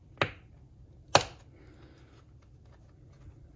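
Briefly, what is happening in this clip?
Sharp clicks of small plastic and metal parts being handled on a wooden workbench as carburetor limiter caps are trimmed with a knife blade: three clicks.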